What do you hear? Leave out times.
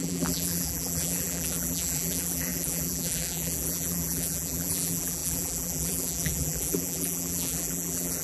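Steady, high-pitched chorus of tropical forest insects, crickets or cicadas, running unbroken throughout, over the low rustle of a handheld phone carried while walking.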